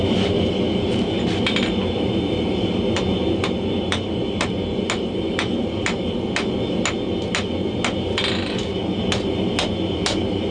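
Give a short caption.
Hand hammer striking a red-hot leaf-spring steel cleaver blank on an anvil.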